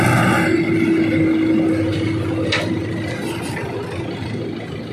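Swaraj tractor's diesel engine running steadily as it pulls a loaded trolley away, its sound fading as it moves off. A short high squeak about halfway through.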